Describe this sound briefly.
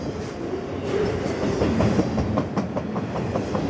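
Freight train of autorack and covered hopper cars rolling past close by.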